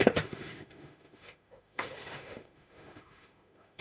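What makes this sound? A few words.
hoe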